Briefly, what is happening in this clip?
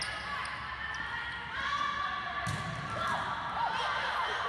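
Echoing gym din of an indoor volleyball match: many overlapping voices of players and spectators calling out, with a few sharp ball hits.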